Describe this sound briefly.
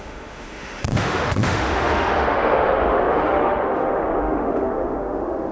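Cipolla firecrackers (homemade Italian bomba carta) going off.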